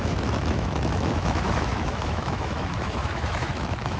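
Wind buffeting a phone microphone held out of a moving car, a steady rushing rumble heaviest in the low end, with road noise underneath.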